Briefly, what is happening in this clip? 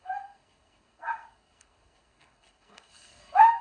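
A small dog barking four short times.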